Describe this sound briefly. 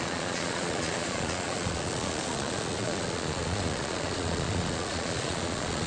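Ocean surf: small waves breaking and washing up a flat sandy shore in a steady, even wash.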